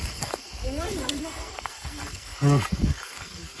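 A few short vocal sounds from climbers: a gliding murmur about a second in, a brief voiced sound near three seconds and a short 'mm' near the end, over an uneven low rumble.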